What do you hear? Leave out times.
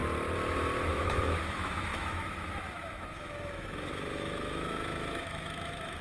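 Four-stroke kart engine heard from onboard.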